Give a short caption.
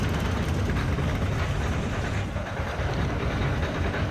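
Wild Mouse roller coaster car (Reverchon, 1999) being hauled up its chain lift hill: a steady, dense clattering rattle of the lift chain and the car's wheels on the steel track, over a continuous low rumble.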